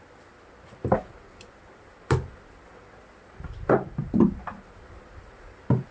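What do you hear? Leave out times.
Stiletto heels knocking on wet wooden steps: a few single sharp knocks spread out.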